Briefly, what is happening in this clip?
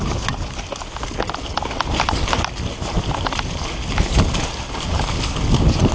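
Fully rigid Redline Monocog singlespeed mountain bike rattling over a rough dirt trail at speed: irregular sharp clicks and knocks over a steady low rumble of tyres on the ground.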